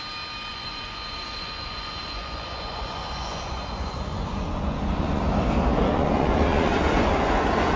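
Military fighter jet's engines: a steady high whine at first, fading out, then a broad rushing jet noise that swells to its loudest in the second half and eases off slightly near the end as the jet rolls along the runway.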